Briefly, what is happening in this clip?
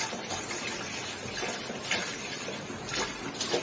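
Kitchen sounds of milk being poured into a pot for atole: a few light knocks and clinks of the pot and utensils over a steady hiss.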